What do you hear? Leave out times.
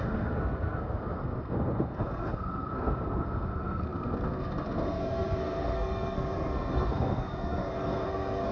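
Rieju MRX dirt bike's engine running under way.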